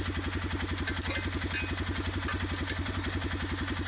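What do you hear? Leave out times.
Arctic Cat ATV engine idling steadily with an even, rapid pulse, with a few light metallic clinks from the quick-attach plow mount being handled.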